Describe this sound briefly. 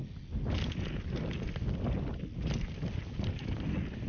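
Mountain bike descending a dirt downhill trail at speed: heavy wind rush on the camera microphone over the rumble of tyres on dirt, with frequent sharp clatters from the bike over bumps and jumps.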